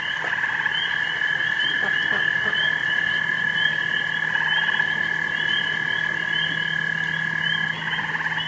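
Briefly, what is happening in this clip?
Night chorus of frogs calling.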